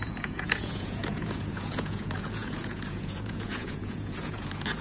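Scattered small clicks and light rustles of hands handling earphone cables and their plastic packaging, over a steady low hum.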